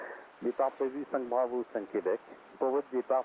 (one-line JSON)
{"title": "Avenue Camille Flammarion, Toulouse, France - radio wave", "date": "2021-05-27 18:10:00", "description": "astronomical observatory\nradio wave scanner, Blagnac airport track\nCaptation : Uniden UBC 180 XLT / Diamond RH795 / Zoom H4n", "latitude": "43.61", "longitude": "1.46", "altitude": "195", "timezone": "Europe/Paris"}